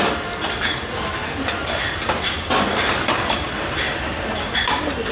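Light clicks and clinks of eating utensils against dishes, with two sharper clicks, one about three seconds in and a louder one about four and a half seconds in.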